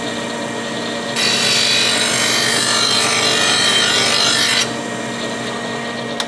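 Electric blade sharpener running while the end of a lawnmower blade is ground against it. A harsh grinding noise lasts about three and a half seconds and then cuts off, leaving the machine running with a short click near the end. The grinding is metal being taken off one end of the blade to bring it into balance.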